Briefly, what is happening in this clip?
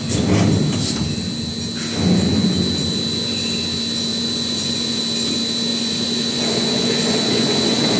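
Plastic bottle blow moulding machine running through its cycle: a steady hum with a high whine under it, clunks of the mould and clamp moving, and several short, sharp blasts of compressed air hissing out.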